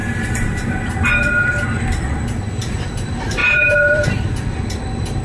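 Tram warning gong struck twice, about a second in and again near four seconds, each a short ringing chime that fades quickly. Under it is the steady low rumble of the tram running on street track.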